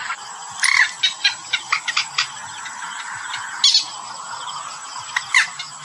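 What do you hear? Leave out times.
Common moorhen (mandar batu) calls played as a hunting lure recording.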